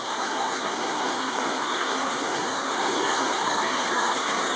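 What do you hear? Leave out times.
Floodwater rushing down stone steps and across a path in a steady cascade.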